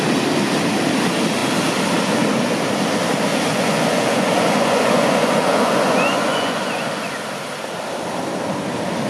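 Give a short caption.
Large shorebreak waves breaking and washing up the beach: a continuous rush of surf that swells and eases as waves come in.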